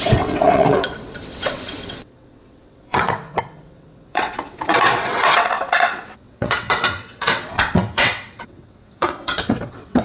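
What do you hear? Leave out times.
Household handling sounds at a kitchen counter and sink.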